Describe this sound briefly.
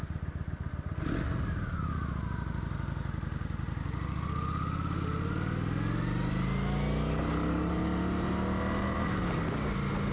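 2023 Kawasaki Vulcan 900 Custom's V-twin engine running on the road.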